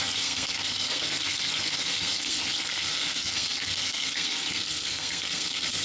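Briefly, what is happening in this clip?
Freshly added chopped onions frying and sizzling steadily in hot oil in a kadhai, with cumin and mustard seeds.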